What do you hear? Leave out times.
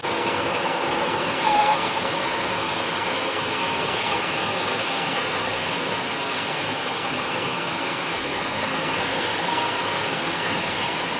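Band sawmill blade cutting lengthwise through a large hardwood log: a steady, loud sawing hiss with the mill's machinery running.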